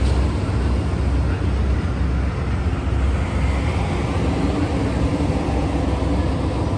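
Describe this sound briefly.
Amtrak Superliner bilevel passenger cars rolling past as the Coast Starlight departs, with a steady rumble of wheels on the rails.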